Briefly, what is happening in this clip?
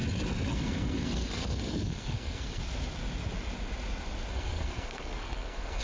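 EN57 electric multiple unit running past close by, its wheels and running gear rumbling loudly on the rails.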